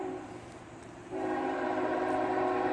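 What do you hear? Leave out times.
Freight locomotive's air horn sounding a chord of several notes.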